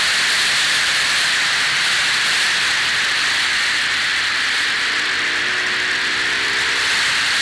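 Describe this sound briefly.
Motorcycle at road speed, heard mostly as loud, steady wind rush on the onboard camera's microphone.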